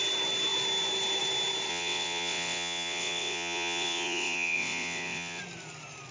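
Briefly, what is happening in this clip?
Oreck Iron Man vacuum switched on, its motor whine rising quickly to a steady high pitch as it sucks sawdust through a 3D-printed cyclone separator into a plastic bottle.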